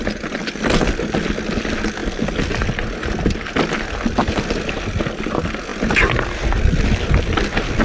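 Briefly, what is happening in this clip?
Mountain bike rolling down a rocky, gravelly dirt trail: tyres crunching over loose stones and the bike knocking and rattling over rocks, with a low rumble throughout.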